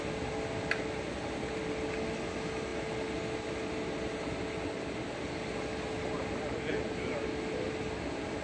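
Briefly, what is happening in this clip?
Engine of a Goldhofer heavy-haul trailer rig running steadily as it slowly carries a steam locomotive, a steady hum with a few light clicks and knocks.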